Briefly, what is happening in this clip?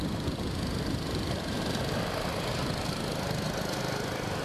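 Steady low rumble of riding a motorbike through city streets: engine, tyre noise and wind on the microphone.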